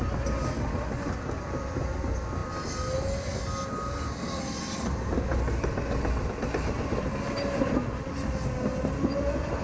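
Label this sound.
track loader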